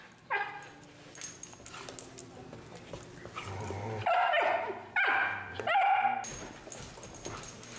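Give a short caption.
A Chesapeake Bay Retriever puppy and a black-and-tan coonhound playing.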